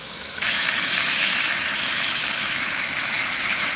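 Deer tenderloin sizzling in bubbling butter in a small pan over a canister backpacking stove. About half a second in, a quieter steady hiss jumps suddenly to the louder sizzle, which holds steady.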